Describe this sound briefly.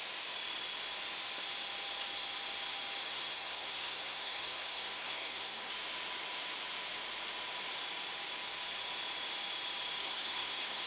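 Aircraft engines heard from inside the cockpit: a loud, steady drone with a constant high-pitched whine.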